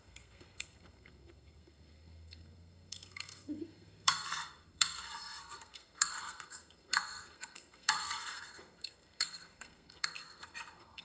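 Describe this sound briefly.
Metal spoon and fork clinking and scraping on a ceramic plate while noodles are eaten, with chewing between the clinks.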